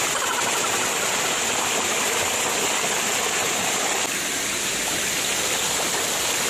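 Shallow mountain stream rushing and splashing over smooth rock slabs in a steady rush of white water. It drops slightly in level about four seconds in.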